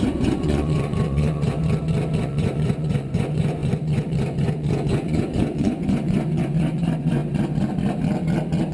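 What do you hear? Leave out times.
Custom peripheral-ported Mazda four-rotor Wankel race engine in an RX-7, running at idle with a rapid, even pulsing.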